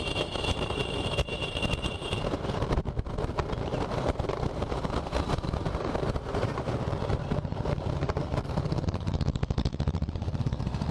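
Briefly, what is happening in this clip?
TVS Jupiter scooter running along a street: a steady engine and road rumble with wind on the helmet-mounted camera's microphone. Vehicle horns toot several times.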